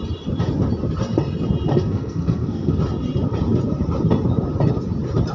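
Diesel multiple-unit (DMU) train rolling slowly, heard from its open doorway: a steady rumble of wheels and running gear, with scattered clicks as the wheels pass rail joints.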